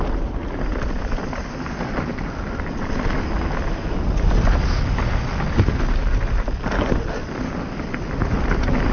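Wind buffeting the microphone and a mountain bike's tyres rolling over a dirt trail at speed, with a few rattling knocks from bumps about six and a half seconds in.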